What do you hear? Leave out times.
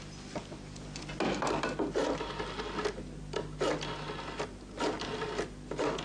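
Rotary telephone being dialled: bursts of sharp mechanical clicks as the dial is turned and runs back, about eleven in all.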